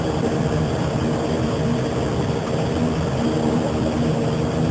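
Propeller airplane's engines and propellers droning steadily, heard from inside the cabin, with a hum of several steady tones.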